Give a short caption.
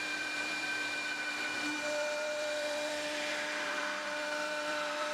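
CNC wood lathe running as it turns a wooden stair leg: a steady machine whine with a hiss of the cutter taking off shavings.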